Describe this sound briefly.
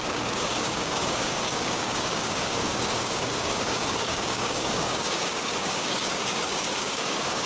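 Heavy rain falling steadily in a dense, even hiss.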